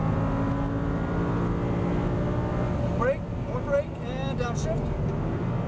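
Audi R8 V10 engine pulling hard under full throttle after an upshift, heard from inside the cabin. About three seconds in the engine note drops away as the driver lifts off to brake, and a voice is heard over it.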